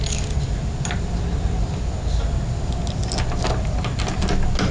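Soft clicks and small metallic rattles of a round door knob and its latch being handled. They are sparse at first and come more often in the last couple of seconds, over a low, steady rumble of room tone.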